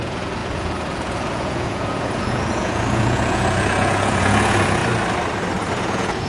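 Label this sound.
bus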